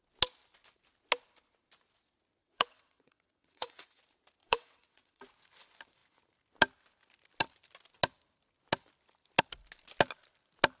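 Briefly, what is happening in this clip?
Small 600 g Urnieta forest axe chopping into the edge of a split wooden board resting on a stump, to shape it into a chopping board.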